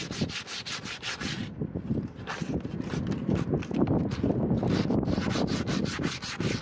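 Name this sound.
sandpaper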